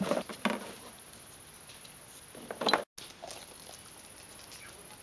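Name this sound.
plastic balls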